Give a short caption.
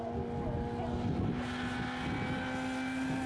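Small historic saloon race cars run hard at high revs up a hill-climb course, one car after another. The engine note holds steady.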